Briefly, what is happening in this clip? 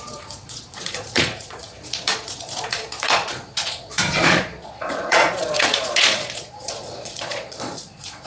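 Irregular scraping, tapping and gritty rubbing of a damp sandy mix being worked by hand around the rim of an upturned plastic bucket on a board. Short clicks and scrapes come at uneven intervals, a few louder than the rest.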